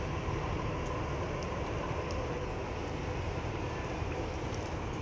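Rain falling on a wet street as a steady hiss, mixed with a low, even machine hum.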